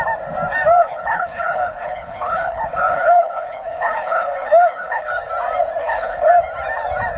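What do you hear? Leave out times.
A large flock of snow geese calling overhead: a dense, unbroken chorus of many short, high, yelping honks overlapping one another.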